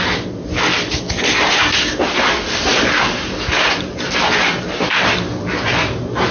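Soft footsteps walking across a room floor, about one and a half to two steps a second, clearest from about half a second in until near the end.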